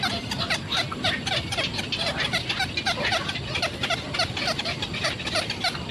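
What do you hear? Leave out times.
Black-crowned night heron nestlings chattering at the nest.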